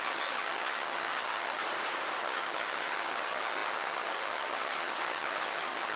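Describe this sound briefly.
Steady rain falling on wet ground and surfaces, an even hiss with scattered faint drop ticks.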